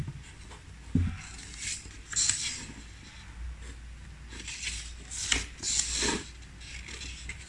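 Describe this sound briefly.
Sketchbook pages being turned and smoothed by hand: a string of papery rustles and swishes.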